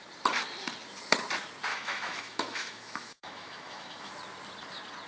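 Tennis ball being hit and bouncing: a quick run of sharp pops, the two loudest about a second apart near the start, followed by lighter knocks that stop about halfway through.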